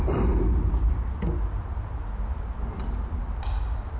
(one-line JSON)
{"title": "Vilnius, Lithuania, abandoned factory", "date": "2018-09-27 12:50:00", "description": "4 tracks at the abandoned factory: contact mics and omni", "latitude": "54.71", "longitude": "25.27", "altitude": "116", "timezone": "GMT+1"}